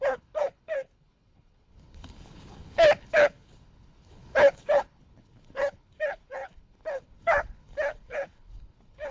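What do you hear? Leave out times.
A hound barking on a hare's scent, giving tongue in about twenty short, sharp barks that come in uneven runs.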